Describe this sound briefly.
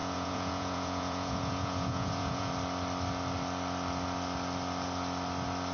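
Air compressor for the spray gun running with a steady, unchanging hum.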